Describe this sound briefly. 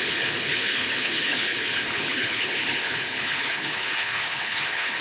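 Electric drill spinning a wire cup brush against a rusty steel chainsaw guide bar, scrubbing off surface rust. A steady whirring, scraping hiss that shifts in tone a few times.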